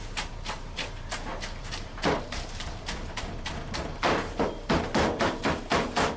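Cooked barbecue pork being chopped by hand with blades on a cutting board. Scattered chops at first, then a steady run of about three chops a second from about three and a half seconds in.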